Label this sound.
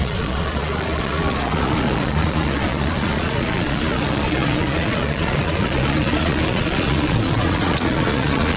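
ambient noise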